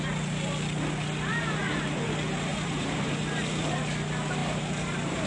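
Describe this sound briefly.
An engine drones steadily at a constant pitch, the pump feeding the fire hoses, under the hiss of water jets hitting a burning house, with scattered voices from the crowd.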